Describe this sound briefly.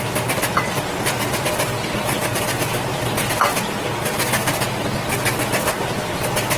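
Orange being zested on a handheld rasp grater: faint, quick scratchy strokes of peel over the metal teeth, coming in short runs. Two short clinks cut through.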